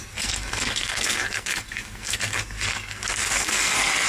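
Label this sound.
pasta pouring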